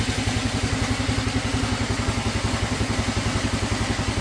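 Small engine idling steadily with an even, rapid low throb.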